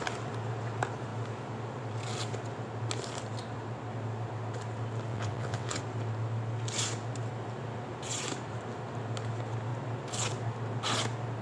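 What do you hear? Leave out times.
Knife with a 420 stainless steel blade slicing through a sheet of printed paper: a long run of short, crisp cuts at irregular intervals, with the paper rustling, as the edge is tested for sharpness. A steady low hum runs underneath.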